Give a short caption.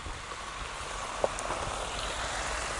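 A pickup truck creeping over a snow-covered road on a tow strap.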